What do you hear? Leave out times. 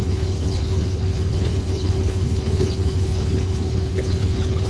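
Steady low rumble with a constant hum, like distant machinery or traffic, under short high chirps of small birds.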